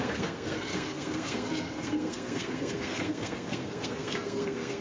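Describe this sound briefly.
A steam locomotive's whistle gives a short toot.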